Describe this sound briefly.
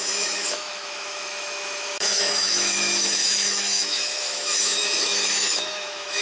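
Benchtop table saw running steadily while a wooden board is fed through it, making a series of about eight short cuts as corners are trimmed off. Each cut is a louder burst of blade-through-wood noise over the steady whine of the motor.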